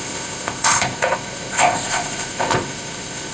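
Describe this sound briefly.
A small china plate being turned by hand on a countertop, with the cutlery on it clinking.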